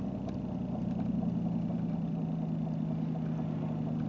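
Engine and road noise inside a moving car's cabin: a steady low hum that drops a little in pitch about a second in.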